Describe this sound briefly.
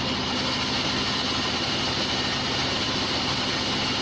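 Large vertical band saw running steadily with its wheels and drive turning, while a log is fed through the blade and sawn lengthwise.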